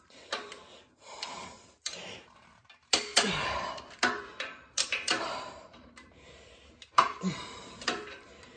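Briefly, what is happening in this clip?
Ratchet of a torque wrench clicking in runs of quick ticks as the ring gear bolts on a Dana 44 carrier are run down, with metal clinks and knocks of the socket and tools between runs.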